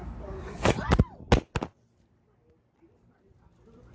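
A mobile phone falling out of its stand and clattering: a few sharp knocks between about one and two seconds in, then near silence.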